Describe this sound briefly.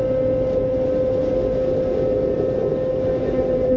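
Self-propelled forage harvester chopping maize: a steady heavy-machinery drone with a held, even hum.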